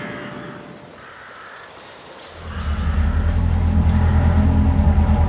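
A quiet stretch with a few faint high chirps, then a low, steady rumbling drone fades in about two and a half seconds in.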